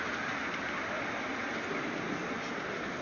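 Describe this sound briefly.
5-inch gauge model freight train rolling past on its track: a steady hiss of wheels on rail that slowly fades.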